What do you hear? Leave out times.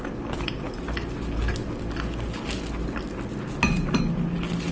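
Close-miked eating sounds of a person chewing rice with peeled soy-marinated and spicy marinated shrimp.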